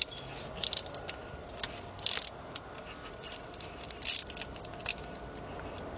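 Small hand ratchet clicking in short, irregular bursts as it turns a reverse-thread screw extractor (easy out) in a broken exhaust manifold stud, backing the stud out slowly.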